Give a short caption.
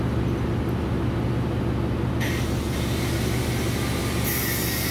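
Steady drone of running marine machinery in a ship's engine room, with several constant low hum tones.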